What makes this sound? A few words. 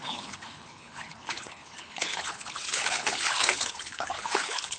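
water splashing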